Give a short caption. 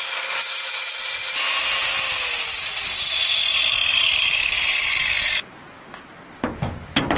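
Angle grinder with a cutting disc cutting through a beef marrow bone clamped in a vise.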